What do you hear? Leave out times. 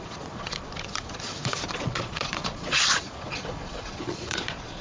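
Hands handling a CD slipcase and a plastic jewel case: scattered light clicks and taps.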